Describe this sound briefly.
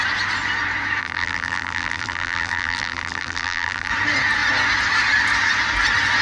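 A huge flock of pink-footed geese calling in flight overhead, a dense unbroken chorus of many overlapping honks, growing a little louder as more birds come over.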